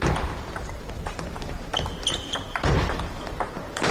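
Table tennis rally: a celluloid ball clicking off bats and the table, with three louder knocks or thuds among the quicker taps.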